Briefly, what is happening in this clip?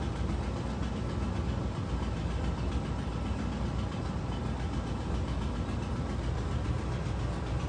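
1976 Cadillac Eldorado's 500 cubic-inch V8 running at idle, heard from inside the cabin.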